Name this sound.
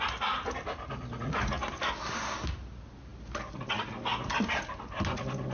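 dog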